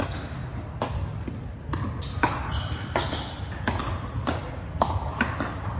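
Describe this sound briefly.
Pickleball rally: sharp pops of paddles striking the hollow plastic ball and the ball bouncing on the hardwood court, coming at irregular intervals.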